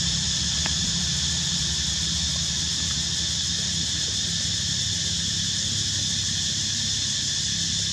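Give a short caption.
Steady high-pitched drone of an insect chorus, unchanging throughout, with a low rumble underneath.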